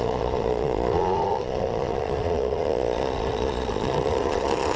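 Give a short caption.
Small engine of a gas-powered stand-up scooter running at low speed.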